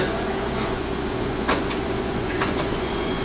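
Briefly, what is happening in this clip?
Steady machine hum and hiss of running equipment, with a few faint clicks scattered through it.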